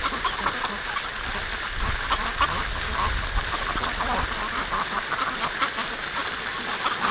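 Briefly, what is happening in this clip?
A flock of domestic ducks, mostly white Pekins, quacking continually, many calls overlapping, over the steady hiss of a garden hose spraying water among them.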